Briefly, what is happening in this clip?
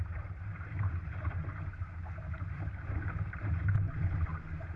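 Wind buffeting the microphone over water rushing and splashing along the hull of a Shaw 650 sportsboat under sail.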